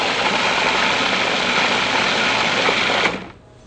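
Food processor motor running steadily, puréeing a thick red pepper and walnut dip, then switched off about three quarters of the way through. A couple of sharp plastic clicks near the end as the machine is handled.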